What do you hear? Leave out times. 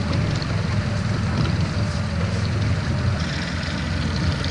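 Boat's outboard engine idling with a steady low rumble, under wind buffeting the microphone and water washing along the hull.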